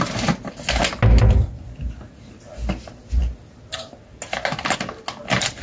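A plastic snack packet crinkling as it is handled and turned over, in crackly spells, with a couple of dull bumps about a second in.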